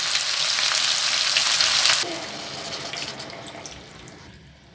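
Mutton pieces and masala sizzling in ghee in a pan as they are stirred, a loud steady sizzle that drops off suddenly about two seconds in. Water is then poured into the curry, much quieter, and fades out near the end.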